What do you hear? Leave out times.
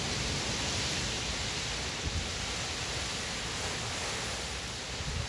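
Heavy rain pouring steadily onto pavement and parked cars, swelling and easing a few times.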